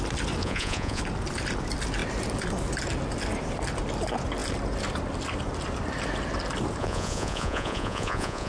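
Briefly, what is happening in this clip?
Three-week-old Kunekune piglets grunting and snuffling softly close by, amid frequent small clicks and rustles. A few short calls stand out.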